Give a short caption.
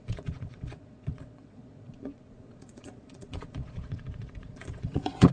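Computer keyboard and mouse clicking: a quick, irregular run of light clicks and taps.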